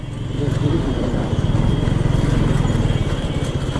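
Motorcycle engine running at low speed, a steady low pulsing hum with street noise around it.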